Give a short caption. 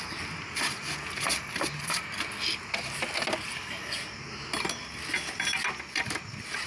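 Hand tools working on the fan clutch nut and cooling fan behind the radiator shroud. Irregular metallic clicks, knocks and scrapes come in clusters.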